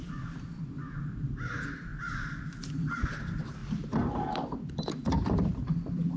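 A crow cawing, a quick run of about half a dozen harsh caws in the first half, followed by a few sharp clicks and knocks. A low steady hum starts near the end.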